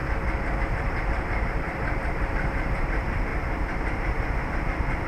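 Steady low background rumble with a faint constant hum.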